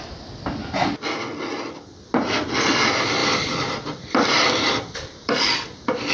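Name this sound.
sanding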